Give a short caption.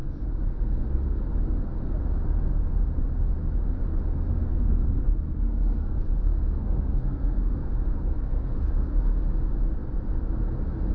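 Car cabin road noise.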